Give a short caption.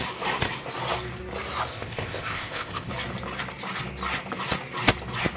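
A metal spoon beating and stirring thick papaya halwa paste in a steel kadai, clicking and scraping against the pan many times as two eggs are beaten in. A steady low hum runs underneath.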